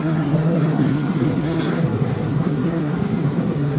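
Steady in-cabin engine drone and road noise from a gutted Honda Civic EG hatchback with a built B20 VTEC, cruising at a constant speed on the highway before the pull. The hum holds an even pitch throughout.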